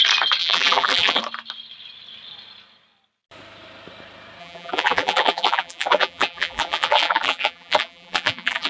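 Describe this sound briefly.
Red plastic toy car cracking and snapping under a car tyre.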